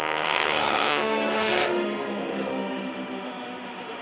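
Aircraft flying past overhead: a loud, rich engine note that falls steadily in pitch as it passes and draws away.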